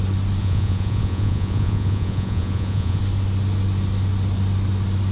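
Piper Cherokee Six's six-cylinder Lycoming engine and propeller droning steadily in the cabin on short final approach to landing.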